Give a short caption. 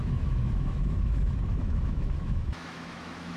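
Road noise from inside a vehicle driving on a slushy, snow-covered highway: a loud, steady low rumble of tyres and engine.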